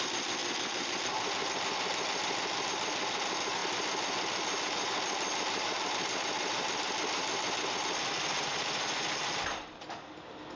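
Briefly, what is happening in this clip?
Industrial sole-stitching machine sewing the edge of a leather shoe midsole.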